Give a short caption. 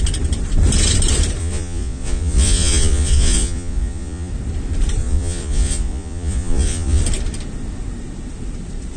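Road noise from a car driving: a steady low rumble, with four swells of hiss that come and go.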